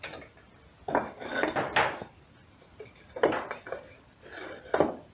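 Wooden bucket staves knocking and sliding against each other and the wooden form as they are set upright one by one: four or so clacks and scrapes, about a second apart.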